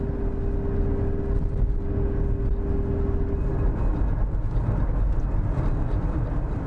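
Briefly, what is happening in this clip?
Camper van driving, heard from inside the cab: a steady low rumble of engine and road noise.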